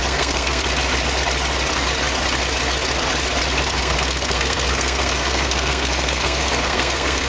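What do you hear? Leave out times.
DC-3's radial piston engine idling steadily.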